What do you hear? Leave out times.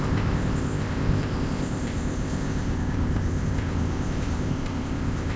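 Heavy wind rush on the microphone over the engine of a KTM RC 390, a single-cylinder sport bike cruising at a steady speed. The sound is loud and even throughout, with no gear changes or revving standing out.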